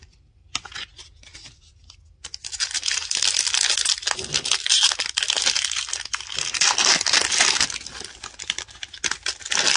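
Foil wrapper of a Panini trading card pack being torn open and crinkled by hand, in uneven bursts starting about two and a half seconds in.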